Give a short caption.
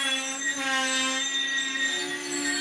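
DB Regio double-deck regional express train rolling through the station at a crawl, its wheels squealing. The squeal is long and made of several tones.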